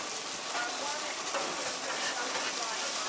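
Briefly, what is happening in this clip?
Steady hissing sizzle of fish cooking on a hot grill.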